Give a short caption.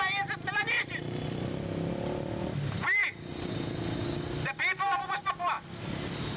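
A man's voice shouting through a handheld megaphone in short phrases with brief pauses, over steady street traffic noise that includes motorcycles.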